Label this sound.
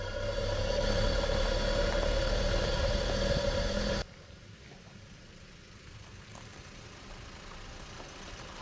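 vehicle engine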